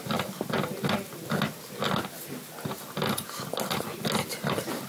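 Puppy gnawing on a rattan furniture leg: the cane cracks and crunches under its teeth in irregular sharp snaps, sometimes several in quick succession.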